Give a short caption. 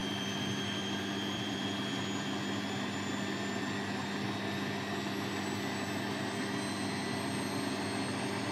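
Beko WMB81241LB 8 kg front-loading washing machine running, its drum turning with a steady hum.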